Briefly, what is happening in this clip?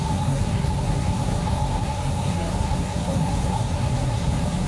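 Cessna 172's six-cylinder Continental O-300 engine and propeller running steadily in flight, heard from inside the cockpit as a loud even drone with a thin steady whine above it.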